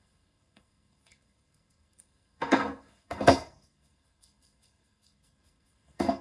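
Short handling knocks on a wooden tabletop as small items are put down and moved: two about two and a half seconds in, half a second apart, the second louder, and one more near the end.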